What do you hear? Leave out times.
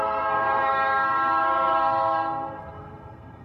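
A locomotive's multi-chime air horn sounds one long, steady blast of several notes together as the train nears a grade crossing.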